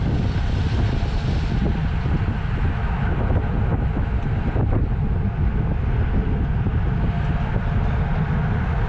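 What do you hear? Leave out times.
Steady wind noise buffeting a microphone carried at speed on a racing bicycle, with a few brief hissing surges.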